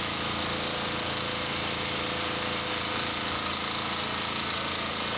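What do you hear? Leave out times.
Diesel generator engine running steadily under a 1500-watt load.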